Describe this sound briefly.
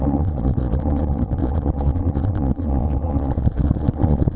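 Wind rushing over the microphone of a bike-mounted action camera at road-racing speed, with a steady hiss from the tyres on the wet road.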